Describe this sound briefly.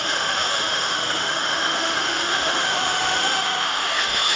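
Racing go-kart engine running flat out, heard from an onboard camera on the kart, with its pitch rising and falling as it revs through the corners. A steady rushing noise runs under it.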